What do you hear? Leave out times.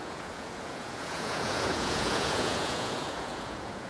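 Surf breaking on a shallow sandy beach.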